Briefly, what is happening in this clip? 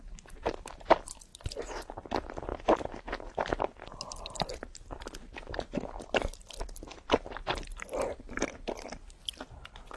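Close-miked eating: crunching bites into breadcrumb-coated fried food and steady chewing, with many small wet mouth clicks.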